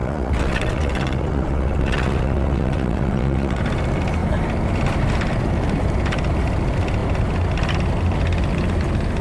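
Cabin noise of an Embraer ERJ145 twin-jet on its landing at night: a steady low rumble of engines and airflow that grows a little louder about half a second in. A few brief rattles or rushes sound over it.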